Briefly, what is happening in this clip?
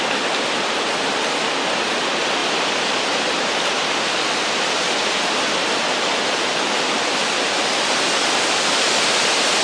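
Wind rustling through the leaves and branches of the woods, a steady hiss that swells and eases gently.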